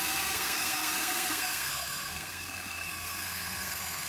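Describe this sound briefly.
1995 Mansfield Alto toilet being flushed with its tank lid off.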